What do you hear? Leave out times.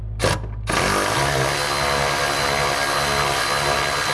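Cordless electric ratchet driving an M16 triple-square bit, snugging a rear brake caliper mounting bolt in without final torque.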